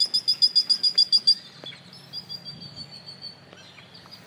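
Small bird calling a rapid run of high chirps, about nine a second, for a second and a half, then a fainter trill.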